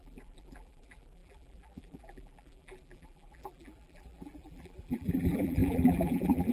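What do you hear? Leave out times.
Scuba diver's exhaled bubbles rushing and gurgling past an underwater camera, heard underwater. They come in three long rushes with quieter gaps between, as the diver breathes through the regulator.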